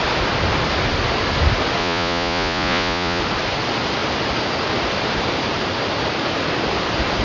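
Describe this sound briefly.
Strong wind rushing steadily through the tree foliage.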